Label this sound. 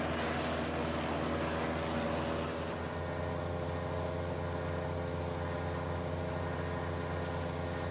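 wood chipper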